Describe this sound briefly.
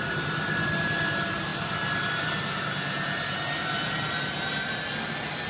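Turbofan engines of a US Air Force C-17 Globemaster III transport running as it taxis: a steady loud jet rush with a high, thin whine over it.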